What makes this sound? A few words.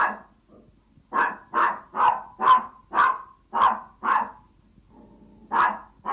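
dog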